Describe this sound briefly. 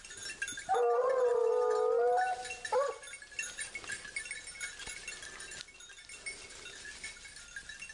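A pack of white scent hounds giving tongue as they work a scent line (a rapproché).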